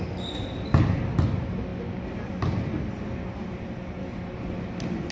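A basketball bouncing a few times on a hardwood gym floor, with single irregularly spaced thuds over a low background murmur in the gym, as a free-throw shooter dribbles before the shot.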